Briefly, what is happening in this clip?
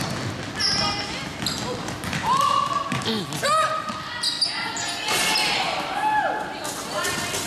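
Basketball dribbling and bouncing on a hardwood gym floor during play, with voices of players and spectators calling and chattering throughout. It all echoes in the large gymnasium.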